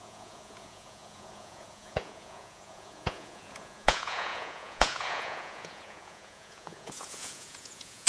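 Shotgun shots: several sharp reports, the first ones fainter and more distant, then two loud close shots near the end, about two seconds apart, each trailing off in an echo.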